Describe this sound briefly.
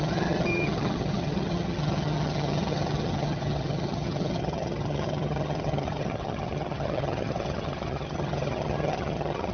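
A helicopter and a small propeller plane flying past together, their engine sound falling in pitch as they pass.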